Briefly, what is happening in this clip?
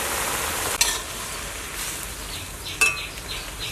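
Pumpkin leaves stir-frying in a hot wok.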